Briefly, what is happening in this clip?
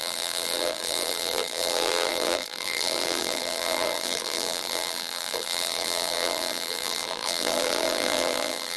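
A turning gouge cutting a spinning carrot wood bowl on a lathe, a continuous rough scraping of shavings coming off the wood.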